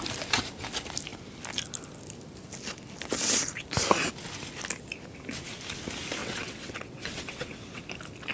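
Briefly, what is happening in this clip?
Close-miked eating of breaded fried food (tonkatsu and fried shrimp).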